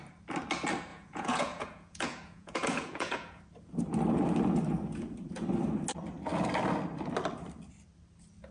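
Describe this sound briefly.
Plastic toy garbage truck and toy bins handled by hand: a run of short plastic clacks and knocks.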